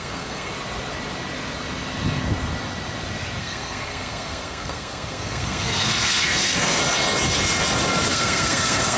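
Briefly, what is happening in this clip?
ANA narrow-body twin-jet airliner passing low overhead on final approach, gear down.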